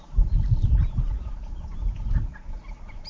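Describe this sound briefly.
Water washing and gurgling against shore rocks in uneven low surges.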